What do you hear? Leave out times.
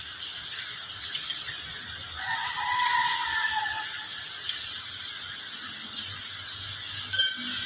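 Scattered small metal clicks and taps of hand tools working on a crane's transmission pump.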